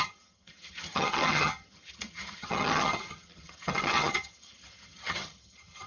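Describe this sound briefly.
Rhythmic clattering of pots and dishes.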